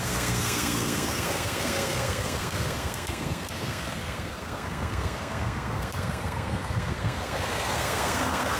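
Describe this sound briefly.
Road traffic on a busy multi-lane avenue: a steady rush of passing cars and other vehicles.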